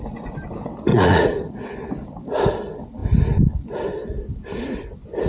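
A mountain biker breathing hard close to the microphone, quick rushing breaths about one and a half a second, the loudest about a second in: he is out of breath from riding the rocky trail.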